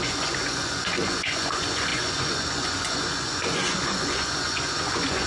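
A spoon stirring a stainless steel pot of oxtail stew: liquid sloshing, with a few light clicks of the spoon against the pot.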